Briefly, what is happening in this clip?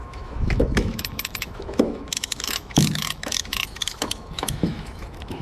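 Steel strapping band and a hand strapping tool being handled: a run of irregular sharp metallic clicks, taps and rattles.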